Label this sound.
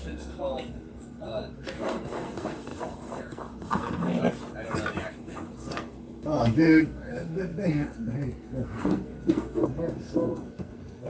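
speech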